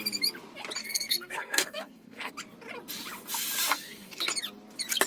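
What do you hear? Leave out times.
Chicks peeping in short high chirps.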